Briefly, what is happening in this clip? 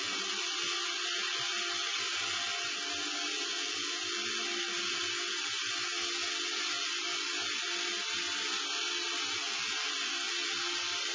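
A steady mechanical whir, an even hiss with a constant low hum underneath, unchanging in level.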